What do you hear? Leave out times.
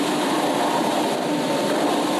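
Opicina tram in motion: a steady rumble of its wheels and running gear on the rails.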